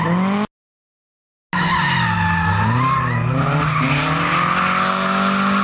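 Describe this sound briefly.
Drift car engines revving hard, their pitch swooping up and down over and over as the cars slide through corners, with tyres squealing and skidding.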